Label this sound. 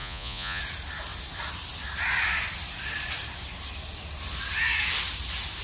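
crow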